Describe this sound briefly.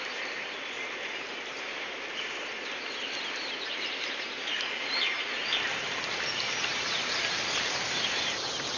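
Steady rain falling on garden plants, soil and wet paving: a dense, even patter of drops.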